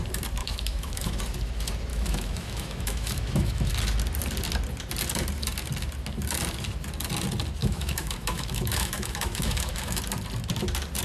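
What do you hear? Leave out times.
Peeled willow wicker rods being woven by hand: a dense, irregular clicking, tapping and rustling as the rods are pushed and knocked against each other and the stakes.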